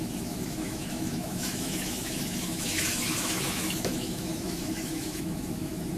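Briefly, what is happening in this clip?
Hot water pouring into a large aluminium pot around sealed glass jars, filling the pot to sterilize the jars.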